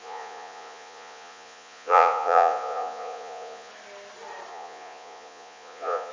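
A dog barking in pairs: two loud barks about two seconds in, then a fainter pair of barks near the end.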